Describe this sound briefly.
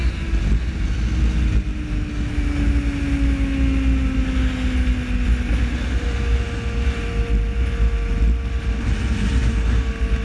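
Yamaha XJ6's 600 cc inline-four running at highway cruising speed, heard on board with heavy wind rumble on the microphone.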